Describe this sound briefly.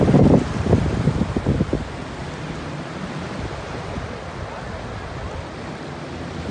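Small Gulf of Mexico waves washing onto a sandy shore in shallow water, a steady rushing wash. A few short gusts of wind buffet the microphone.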